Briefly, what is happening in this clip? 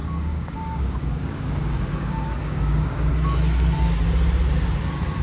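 Street traffic at an intersection.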